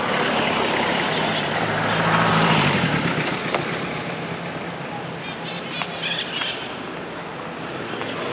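Street traffic: a car drives past close by, loudest about two and a half seconds in, its engine note dropping as it goes past, over the steady noise of other cars.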